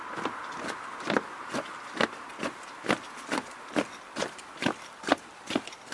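Footsteps of a group of uniformed firefighters marching off in step across paving, a crisp, even tread of about two steps a second.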